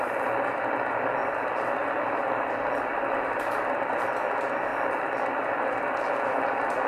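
Steady hiss and static from a shortwave radio's speaker, tuned to CB channel 38 (27.385 MHz) in lower sideband with the BFO on. No voice comes through: the skip signal has faded out.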